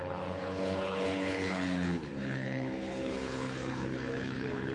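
Racing motorcycle engines running on a circuit, more than one bike at once. The engine note drops sharply about two seconds in, then holds steady.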